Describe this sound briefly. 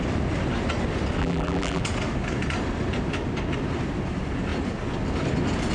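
Empty coal hopper cars of a CSX freight train rolling past on a curve: steady rumble and clickety-clack of the wheels.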